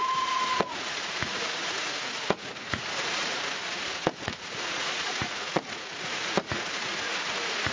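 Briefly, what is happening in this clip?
Fireworks display: a steady crackling hiss of rising comets.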